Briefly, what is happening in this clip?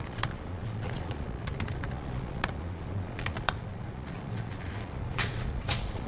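Typing on a computer keyboard: scattered, irregular keystrokes entering short shell commands, over a low steady room hum.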